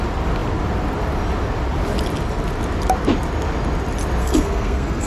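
Steady low rumble of city street traffic, with short squeaks about three and four and a half seconds in. A bright rising chime begins right at the end.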